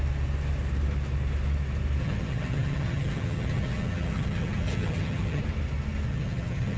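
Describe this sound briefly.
Steady low drone of a truck's diesel engine with road noise, heard from inside the cab while driving on the highway.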